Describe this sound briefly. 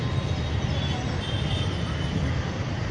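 Outdoor ambience of a steady low rumble.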